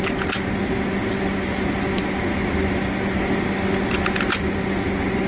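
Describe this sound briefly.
7.62×39 cartridges being pressed one at a time into an AK rifle magazine: short metallic clicks at uneven intervals as each round snaps in under the feed lips, a few in quick succession. A steady low hum runs underneath.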